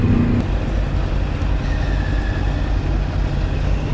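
Kawasaki ZX-6R sport bike engine heard through a helmet microphone, easing off about half a second in and running low as the bike rolls to a stop in traffic.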